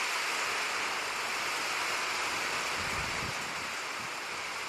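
Heavy rain falling steadily on a station platform and its canopy, a dense, even hiss.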